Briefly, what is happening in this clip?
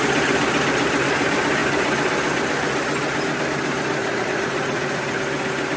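Four-line 1/6-fold napkin tissue machine running steadily.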